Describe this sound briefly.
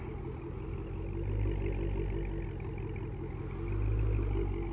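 The supercharged 6.2-litre HEMI V8 of a 2023 Dodge Charger SRT Hellcat Redeye Jailbreak, idling and blipped in about five revs.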